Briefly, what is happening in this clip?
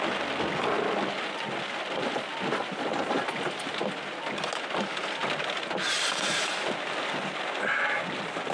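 Rain hitting a vehicle's roof and windshield, heard from inside the car, with many single drops ticking over a steady hiss. A windshield wiper sweeps the wet glass.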